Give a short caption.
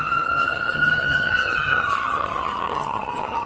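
A siren wailing.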